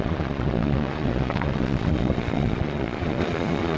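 Wind buffeting the camera microphone of a rider moving on an electric unicycle, over a steady low rumble from the tyre rolling on a loose dirt road.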